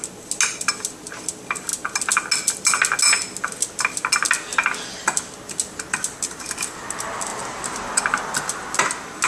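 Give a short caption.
A utensil stirring and mashing a garlic-and-spice rub in a small glass bowl, in runs of rapid clicking and scraping against the glass with short pauses.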